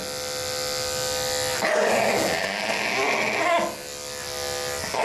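Electric dog-grooming clipper running with a steady hum while a small dog being clipped vocalises in protest: a long outburst about two seconds in and a shorter one near the end.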